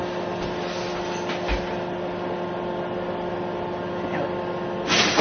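Steady hum of a kitchen appliance, made of several even tones. About four and a half seconds in, a sudden rush of hiss-like noise starts over it.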